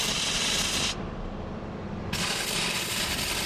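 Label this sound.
welder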